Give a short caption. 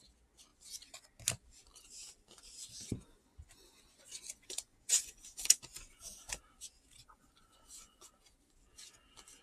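Trading cards being handled, with scattered light ticks and rustles.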